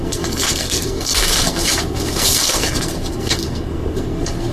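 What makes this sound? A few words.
card pack wrapper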